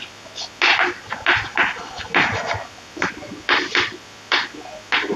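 Chalk writing on a chalkboard: a string of about fifteen short, irregular taps and scratches as letters are drawn.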